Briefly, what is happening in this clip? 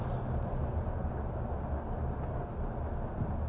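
Large bus driving along a city street, heard from inside the driver's cab: a steady low rumble of engine and road noise with no sharp events.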